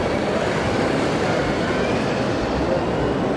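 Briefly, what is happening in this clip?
Steady background hubbub of a busy exhibition hall: indistinct crowd chatter mixed with mechanical noise.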